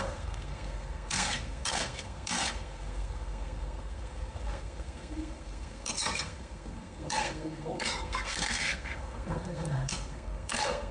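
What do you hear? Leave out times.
Metal spatula scraping and knocking against a steel wok as okra and beef are stir-fried, over a steady sizzle.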